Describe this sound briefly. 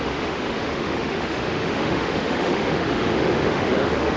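Ocean surf breaking on a sandy beach: a steady, even wash of waves with no single crash standing out.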